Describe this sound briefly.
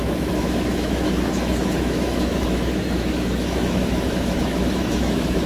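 Steady low hum under an even hiss of background noise.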